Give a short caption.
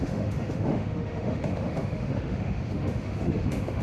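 Slow freight train of covered hopper cars rolling by: steel wheels rumbling on the rails, with irregular clacks as the trucks pass over rail joints.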